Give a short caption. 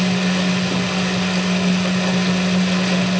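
Eudora Supernova 1002 front-loading washing machine running, its motor giving a steady hum while the drum speeds up from tumbling toward a spin, the wet laundry pressing against the drum wall.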